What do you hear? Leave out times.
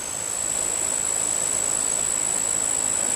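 An insect trilling.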